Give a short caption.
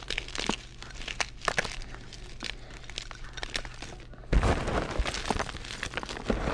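Blocks of gym chalk being snapped and crushed by gloved hands in a bucket: a continuous run of dry cracks and crunches.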